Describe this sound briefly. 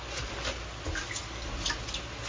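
Small clicks and rustles of leafy greens being handled over a plastic tub.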